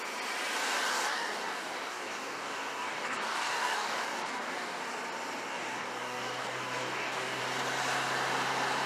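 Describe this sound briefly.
1995 Ford Ranger's 2.3-litre inline-four pulling hard at wide-open throttle in one gear. Its note rises slowly and steadily as the revs climb from about 2800 to 4000 rpm, under road and wind noise heard inside the cab.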